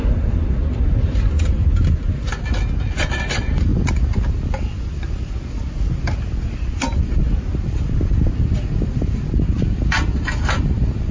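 Thin metal panels of a folding card-style wood-burning stove clicking and clinking as they are handled and slotted together, with a metal clink or two about nine and a half seconds in as the stove is set on a metal tray. A steady low rumble runs underneath.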